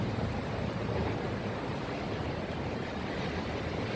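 Scania P360 tractor unit's diesel engine idling with a steady low hum under a constant rushing noise.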